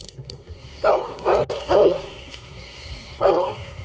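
Four short, loud barks, three close together about a second in and one more near the end, over a few light metallic clicks of handcuffs being ratcheted shut on a wrist.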